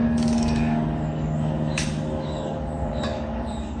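Long-handled wrench turning cylinder head bolts down on an LY5 5.3L V8, giving a few sharp clicks, the loudest about two seconds in, over a steady low hum.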